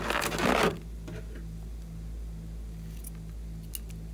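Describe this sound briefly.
Scissors snipping through the rubber of a slime-filled toy balloon.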